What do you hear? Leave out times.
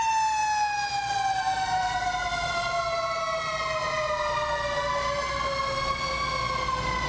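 Several fire apparatus sirens wailing at once, overlapping and gliding slowly up and down in pitch, one winding down in a long fall, over the rumble of the passing trucks' engines.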